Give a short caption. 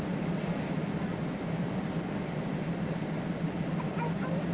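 Electric multiple unit standing at the platform, its onboard equipment giving a steady low hum under a wash of noise.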